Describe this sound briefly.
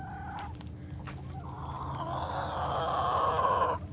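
Backyard chickens calling.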